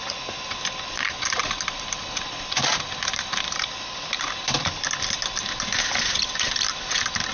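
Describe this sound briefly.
Hard plastic body shell of an RC scale Jeep JK being handled and worked on at a bench.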